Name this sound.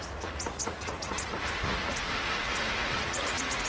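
bushtit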